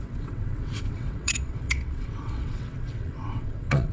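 Metal clicks and clinks from a spark plug socket, extension and new spark plug being handled by hand. There are four sharp ticks, two about one and one and a half seconds in and two more around three and a half seconds in, over a low steady hum.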